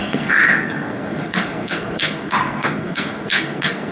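A child's hands making a quick run of about nine sharp snaps, roughly three a second, starting about one and a half seconds in.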